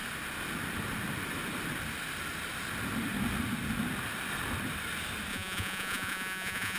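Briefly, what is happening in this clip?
Freefall wind rushing and buffeting a helmet-mounted camera's microphone, a loud steady rush.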